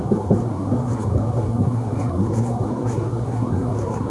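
Dry-erase marker writing on a whiteboard: a series of faint, short strokes as letters are drawn, over a low steady room hum.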